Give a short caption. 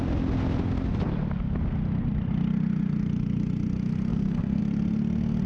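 Briggs & Stratton LO206 single-cylinder four-stroke kart engine heard onboard at speed, its revs climbing steadily along each straight and dropping off sharply for the corners, several times over, with wind and road noise underneath.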